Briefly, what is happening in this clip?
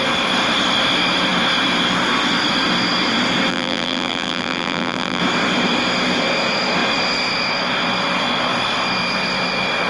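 Vickers Viscount's four Rolls-Royce Dart turboprop engines running at taxi power: a steady high-pitched whine of several tones over a rushing noise.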